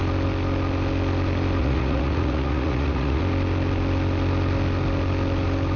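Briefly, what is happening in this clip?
Hot-rodded mini bike engine with an oversized 22 mm carburetor, running under throttle on a test pass after a jetting change.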